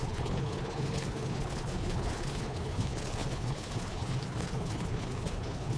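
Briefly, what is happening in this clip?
Steady rain and wet-road tyre noise from a 2023 Tesla Model Y driving at highway speed: a constant low road rumble under a fine patter of raindrops.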